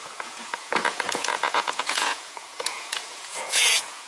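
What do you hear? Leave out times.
Handling noise.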